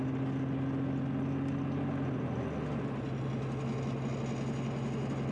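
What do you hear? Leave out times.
Cummins ISM inline-six diesel of an MCI D4500CL coach running at road speed, heard from inside the passenger cabin over steady road noise.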